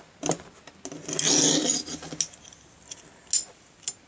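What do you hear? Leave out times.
Small die-cast metal toy vehicles handled on a wooden tabletop: sharp clicks and knocks of their metal and plastic parts.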